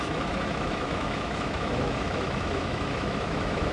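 A heavy engine idling steadily, a constant low rumble with no changes.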